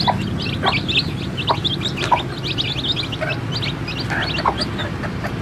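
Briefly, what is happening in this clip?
A hen clucking while her chicks peep and peck at feed in a feeder tray.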